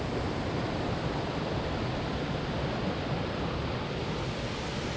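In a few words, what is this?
water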